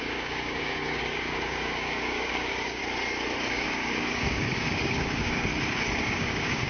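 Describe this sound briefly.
Junior Peterson swingblade sawmill running steadily, its engine driving a planer blade across the face of a wet hardwood slab.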